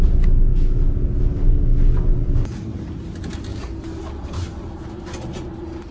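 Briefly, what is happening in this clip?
Deep, steady rumble and hum of a moving car ferry's engines and machinery, heard from inside the ship, with a few faint clicks.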